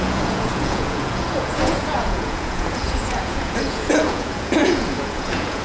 Rue Lanne, Saint-Denis, France - Intersection of R. Legion dhonneur + R. Lanne
This recording is one of a series of recording, mapping the changing soundscape around St Denis (Recorded with the on-board microphones of a Tascam DR-40).